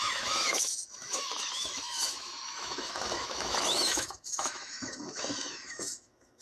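Electric motor and drivetrain of an Axial AX24 micro RC crawler, with a new Micro Komodo motor, whining as it crawls. The pitch rises and falls with the throttle, with a sharp rising whine about three and a half seconds in and quieter pauses near the end.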